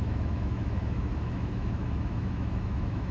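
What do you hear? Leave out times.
Steady road noise of a car cruising at highway speed, heard from inside the cabin: a constant low rumble of tyres and engine, with a faint steady high whine.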